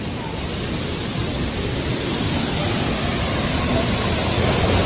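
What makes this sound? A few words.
waterfall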